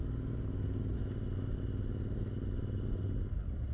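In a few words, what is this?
motorcycle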